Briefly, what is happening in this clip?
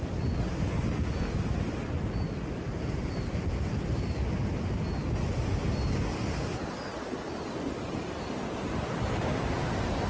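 Ocean surf breaking and washing up the sand, with wind buffeting the microphone.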